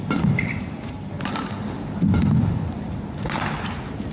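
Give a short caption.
Badminton rackets striking a shuttlecock in a fast singles rally.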